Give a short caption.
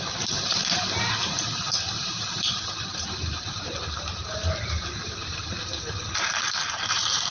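Semolina vada batter sizzling in hot oil on the back of a ladle, a steady hiss with scattered sharp crackles and pops.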